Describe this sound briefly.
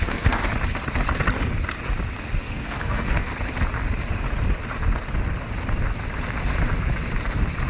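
Mountain bike riding down dirt singletrack heard from the rider's camera: a continuous rumble of wind and tyres on the trail, with knocks and rattles of the bike over bumps.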